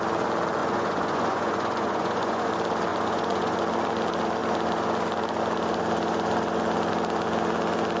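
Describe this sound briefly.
A steady engine drone, holding one constant pitch with no revving.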